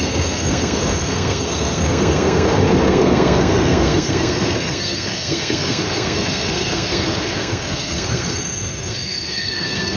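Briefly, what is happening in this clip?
Freight cars of a mixed freight train rolling past: a steady rumble and rattle of steel wheels on the rail, with thin, high-pitched wheel squeal that comes and goes.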